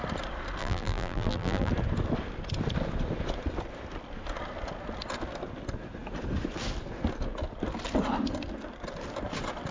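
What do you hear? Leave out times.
Electric mountain bike riding along a trail: a steady rushing noise of tyres and air, with the bike rattling and clicking over bumps.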